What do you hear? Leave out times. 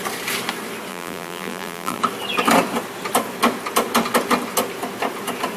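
Plastic vapor barrier being peeled off a vehicle's inner door panel: the sheet crinkles and crackles in irregular bursts.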